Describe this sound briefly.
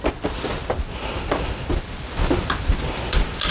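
Irregular clicks and light knocks of plastic and metal parts as the Dorman nylon fuel line repair kit's clamp tool is handled, loosened and taken apart.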